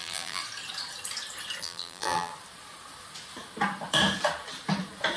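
Clinks and knocks of a drip coffee maker's parts being handled: one sharp knock about two seconds in, then a quick run of clinks as the glass carafe is set into place under the filter holder.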